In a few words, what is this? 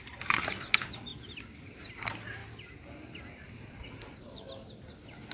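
quail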